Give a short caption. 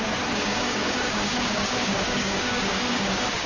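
Rap internet-radio stream playing through a media player, heard as loud, even noise with a faint wavering low tone under it and no clear beat.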